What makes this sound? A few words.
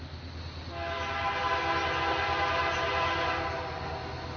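train horn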